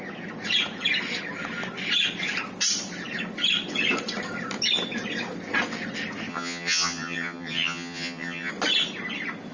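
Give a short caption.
Cockatiels bathing in a shallow tub of water: splashing and wing-flapping with short squawks.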